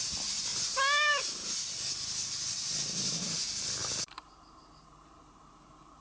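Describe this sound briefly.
Cat purring with the microphone pressed into its fur: a low purr under a loud, steady rustling hiss of fur against the microphone.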